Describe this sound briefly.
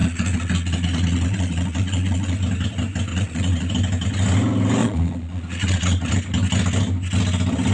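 Suzuki Steed 400's V-twin engine, just started and running at a steady, slightly uneven idle, which the mechanic says needs only tuning.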